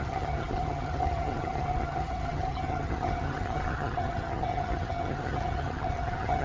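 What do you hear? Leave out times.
JNR Class D51 steam locomotive running, a low rumble throughout.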